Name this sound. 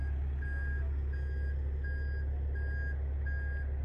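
backup alarm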